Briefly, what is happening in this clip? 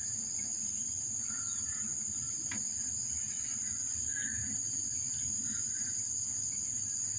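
Steady high-pitched drone of insects, unbroken throughout, over a faint low rumble with a few soft clicks.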